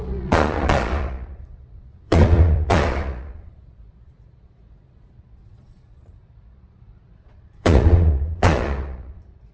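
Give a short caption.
Suppressed 9mm CZ Scorpion EVO 3 S1 carbine firing at an indoor range.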